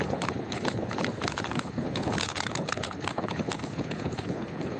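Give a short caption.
Wind buffeting the microphone of a phone moving along a road, a steady low rumble, with many irregular clicks and rattles on top.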